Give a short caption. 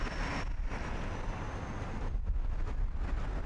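Strong gusty wind buffeting the microphone: a heavy, loud rumble with a rushing noise that swells and eases from gust to gust.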